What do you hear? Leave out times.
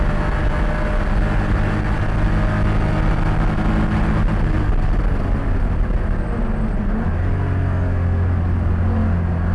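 A BMW E30 race car's straight-six engine, heard from inside the stripped cabin, running hard under racing load. Its pitch climbs and falls repeatedly with acceleration, shifts and braking, over steady road and wind noise.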